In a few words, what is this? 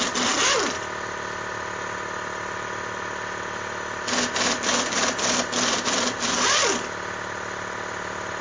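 impact wrench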